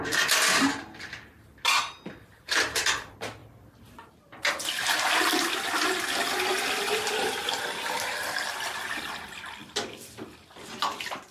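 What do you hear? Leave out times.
Water poured from a metal bucket into a samovar.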